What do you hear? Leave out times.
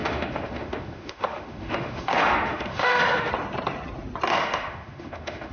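Hand screwdriver turning screws into the metal body of a fingerprint door lock.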